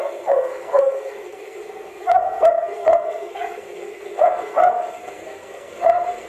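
Dog barking in short bursts of two or three barks, about nine barks in all.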